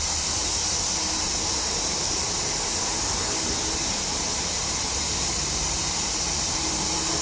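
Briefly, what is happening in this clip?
A chorus of cicadas makes a steady, unbroken high buzz.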